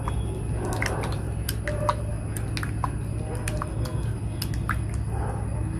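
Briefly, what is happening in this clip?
A hand squeezing and kneading wet ground vellilam (Mussaenda) leaf paste in water in a glass bowl: soft, irregular wet squelching with scattered small clicks.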